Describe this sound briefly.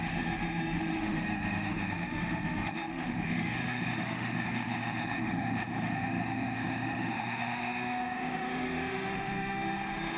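Race car engine pulling hard at high revs, heard from the open cockpit with wind rush over it. Its pitch drops and climbs again several times as the car changes gear and comes back on the throttle.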